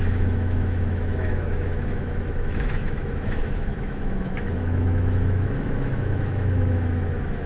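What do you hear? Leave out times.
Mercedes-Benz Citaro city bus's diesel engine running.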